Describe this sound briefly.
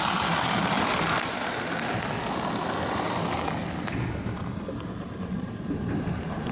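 N-gauge model train (Greenmax Kintetsu 12410 series) running along the track: a steady whirring rattle of the motor and wheels with scattered clicks.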